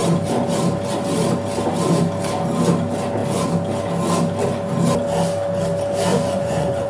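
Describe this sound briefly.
Hacksaw cutting through a 40 mm bar of free-cutting steel with repeated strokes, over a steady hum.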